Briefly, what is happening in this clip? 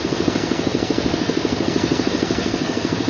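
Sawmill band saw running with a steady drone that pulses rapidly and evenly.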